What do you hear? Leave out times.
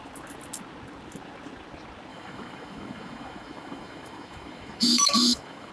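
A few light clicks of small beads being handled over a faint hiss.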